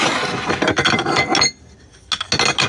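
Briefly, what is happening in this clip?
Restaurant dishware (ceramic bowls, plates and small sauce cups) clinking and clattering as it is set down and stacked on a wooden table, in irregular bursts of knocks.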